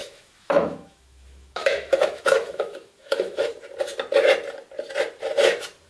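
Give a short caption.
Hands handling and fitting parts into a small painted plywood box: irregular rubbing, scraping and knocking of wood, with short clicks.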